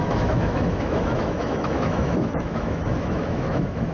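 New York City subway train running on elevated track, heard from inside the car: a steady rumble of steel wheels on the rails, with a couple of sharper clacks over rail joints.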